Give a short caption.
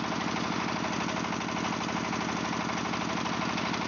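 XY-1A core drilling rig running on its single-cylinder diesel engine, a steady engine drone with the belt drive and gearbox turning.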